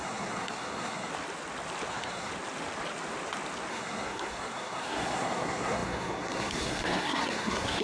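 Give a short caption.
River water running steadily.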